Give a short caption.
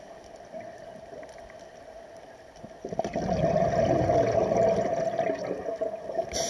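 Scuba regulator breathing heard underwater. Three short hissing inhalations through the demand valve alternate with two longer runs of exhaled bubbles rumbling out of the exhaust, over a steady hum.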